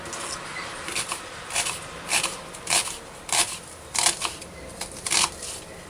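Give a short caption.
Kitchen knife slicing an onion on a plastic cutting board.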